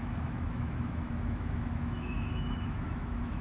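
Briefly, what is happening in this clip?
Steady outdoor background rumble with a constant low hum underneath, and no distinct events.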